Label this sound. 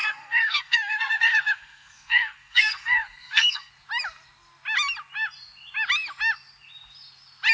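bird flock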